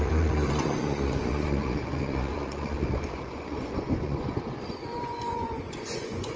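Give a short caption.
Heavy diesel engine of a ready-mix concrete mixer truck running steadily, its low note shifting a little in pitch.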